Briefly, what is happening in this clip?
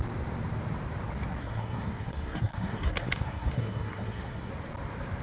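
A steady low rumble.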